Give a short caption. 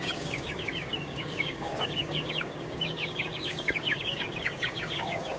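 A flock of young Aseel chickens calling continuously as they feed, a dense stream of short, high, slightly falling peeps and chirps from many birds at once, over a low steady hum.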